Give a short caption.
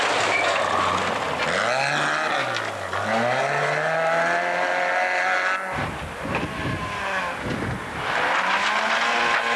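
Rally cars, among them a Ford Escort Mk2, passing at speed one after another on a gravel forest stage. The engines rev hard, their pitch climbing and dropping through gear changes, with bursts of gravel noise from the tyres as the cars go by.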